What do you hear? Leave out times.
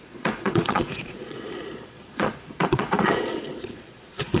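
Small sharp clicks and knocks as a JBL GO 2 speaker's circuit board and plastic casing are handled with gloved hands to unplug the battery's small wire connector.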